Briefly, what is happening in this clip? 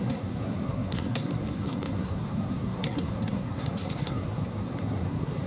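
Plastic Lego bricks clicking and snapping as pieces are handled and pressed onto a small model car.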